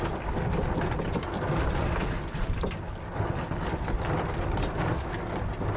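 Wind buffeting the microphone aboard a small sailboat under way: a steady low rumble with a rush of wind and water.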